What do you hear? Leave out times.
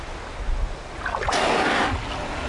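Killer whales surfacing in an open lead in the sea ice.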